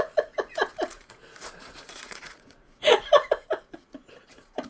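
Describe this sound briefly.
Laughter.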